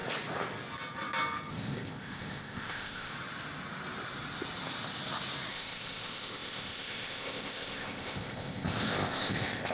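Hand rubbing along an aluminium wing tube, feeling the surface for damage: a soft hiss that swells in the middle and fades, with a few light clicks near the end.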